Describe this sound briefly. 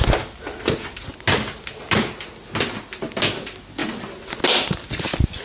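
Footsteps and handling bumps from a hand-held phone carried while walking.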